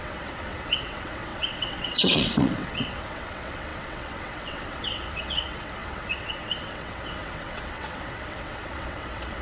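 Ten-day-old Brahman chicks peeping softly in scattered short cheeps, with a louder flurry and a brief knock about two seconds in, over a steady high hiss.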